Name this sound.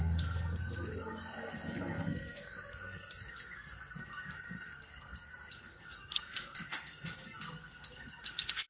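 rain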